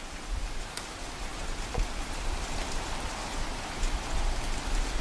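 Heavy rain falling steadily: an even hiss of rain on surfaces, with a few faint raindrop ticks.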